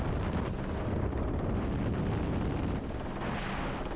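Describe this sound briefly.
Helicopter running, a steady loud rotor and engine noise.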